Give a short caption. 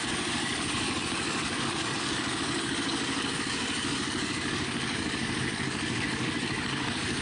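Walking tractor's single-cylinder diesel engine running steadily under load as it drives a rotary tiller through wet paddy mud.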